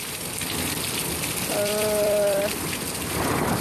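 Heavy rain falling steadily on a garden, with a roll of thunder beginning to build in the last second after a lightning flash.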